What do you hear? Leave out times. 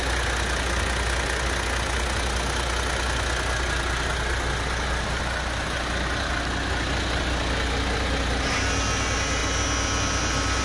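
MAN TGX 480's D26 straight-six diesel engine idling steadily with a deep low hum.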